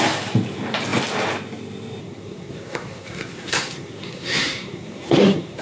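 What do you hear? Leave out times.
Black plastic plant pots and potting compost being handled on a tabletop: a series of separate knocks, taps and scraping rustles with quiet gaps between, as a tomato seedling is moved into a deeper pot and settled with compost.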